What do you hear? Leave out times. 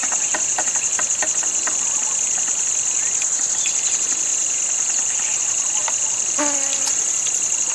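Steady high-pitched drone of insects.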